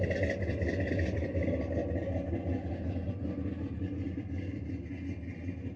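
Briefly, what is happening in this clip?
A 1971 Ford pickup's 390 V8 engine running, growing steadily fainter.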